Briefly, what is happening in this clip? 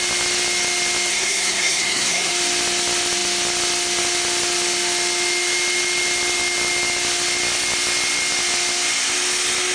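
Electric power-tool motor running steadily with a constant whine over a loud hiss.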